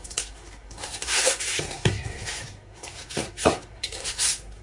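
Styrofoam packing insert being rubbed, scraped and pulled apart by hand, with a few short knocks, as a microphone is lifted out of it.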